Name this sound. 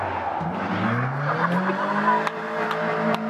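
car burnout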